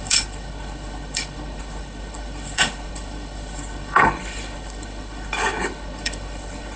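A plastic spoon tapping and scraping against bowls as sliced black olives are spooned into a salad: scattered light clicks, the loudest a knock about four seconds in, with a soft rustle of food shortly after.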